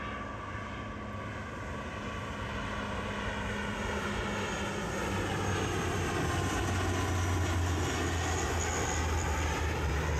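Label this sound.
airplane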